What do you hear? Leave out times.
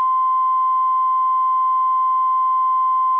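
Broadcast line-up tone: a steady, unbroken 1 kHz pure reference tone played with colour bars, a test signal for setting audio levels at the head of a programme tape.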